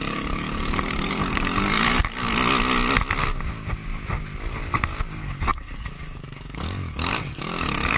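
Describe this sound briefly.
Dirt bike engine running close to the microphone, revving up and down as the bike rides a rough, sandy trail.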